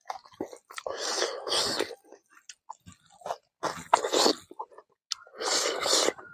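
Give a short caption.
Close-miked chewing of hand-eaten rice and smoked pork.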